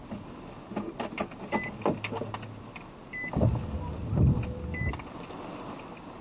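Sounds inside a car: a run of clicks and knocks with a short motor whir, then a heavier knock about four seconds in, while a soft chime repeats about every second and a half.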